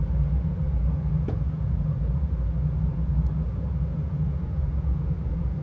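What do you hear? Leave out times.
Cat purring close to the microphone: a steady, deep rumble with a few faint clicks over it.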